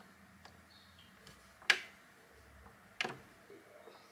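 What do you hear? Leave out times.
Kitchen handling sounds: a paper drink-powder sachet crinkling and tipped into a ceramic cup, with light clinks of crockery.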